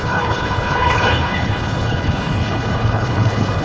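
A faint horn sounds once, holding one steady note for about a second and a half, over a low background hum.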